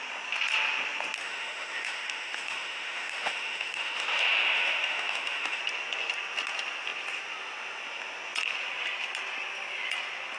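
Speed skates' blades clicking sharply on the floor and ice as the skater steps out, about one or two clicks a second and fewer later on, with a blade scraping and gliding over the ice for a couple of seconds about three and a half seconds in.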